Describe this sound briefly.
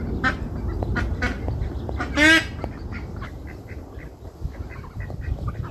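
Young ducks calling.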